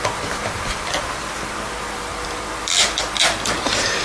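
Hand saddle-stitching leather clamped in a wooden stitching clam: a few faint ticks, then, about three seconds in, a brief scrape of thread drawn through the stitching holes followed by a sharp click.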